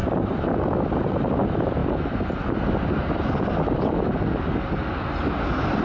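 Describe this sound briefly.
Steady jet-engine rumble from a Boeing 787-8 slowing on the runway after landing, mixed with wind on the microphone.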